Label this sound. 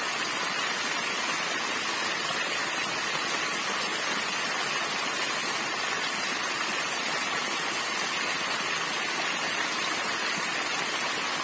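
waterfall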